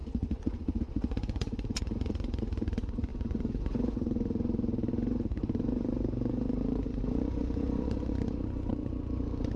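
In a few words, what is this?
motorcycle engine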